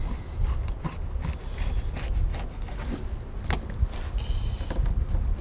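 Fillet knife cutting through a crappie on a plastic cutting board: scattered soft clicks and scrapes over a steady low rumble, with a short high steady tone about four and a half seconds in.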